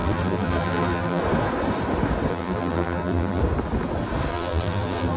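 Ocean waves surging and breaking against a coastal rock platform, with wind buffeting the microphone as a steady low rumble.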